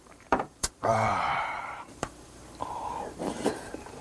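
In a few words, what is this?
human voice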